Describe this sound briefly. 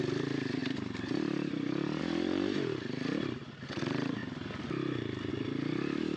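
A 150cc pit bike engine running under load on a trail ride.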